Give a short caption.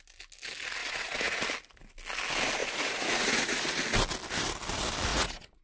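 Velcro hook-and-loop strip being peeled apart.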